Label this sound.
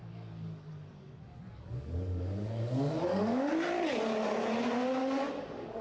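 car engine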